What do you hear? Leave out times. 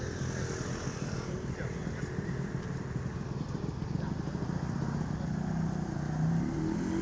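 BMW R1200GS Adventure's liquid-cooled boxer twin running.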